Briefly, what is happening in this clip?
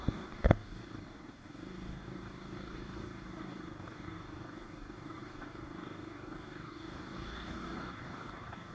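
Small pit bike engine running steadily.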